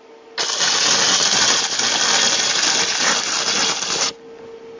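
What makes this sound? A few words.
welder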